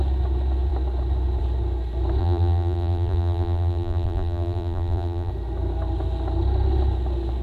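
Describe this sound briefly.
Suzuki Ozark ATV's single-cylinder four-stroke engine running as the quad is ridden over a muddy track, its level rising and falling with the throttle.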